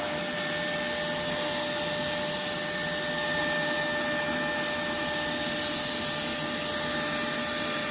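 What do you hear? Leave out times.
Hart 6-gallon, 5 HP stainless steel wet/dry shop vac running steadily, a rush of air with a steady motor whine over it, as its hose nozzle picks up sawdust.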